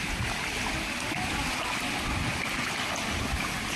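Shallow stream water running over a rock bed, a steady wash of noise, with irregular low rumbling on the microphone.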